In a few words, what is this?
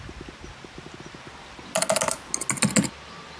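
clicking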